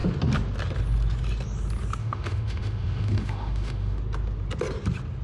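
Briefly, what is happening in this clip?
A baby macaque handling small bottles, a cup and a cardboard box on a wooden dressing table, giving scattered clicks, clinks and knocks.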